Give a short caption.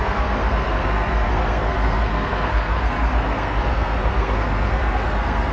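Steady wash of city road traffic noise, continuous with no single vehicle standing out and a strong low rumble underneath.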